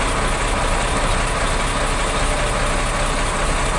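Heavy vehicle's engine idling steadily.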